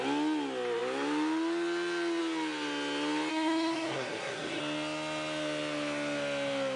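Kawasaki Ninja sport bike with an aftermarket Muzzy exhaust revved hard during a burnout. The engine shoots up and dips once about half a second in. It then climbs again and is held at high revs with a slight waver while the rear tyre spins.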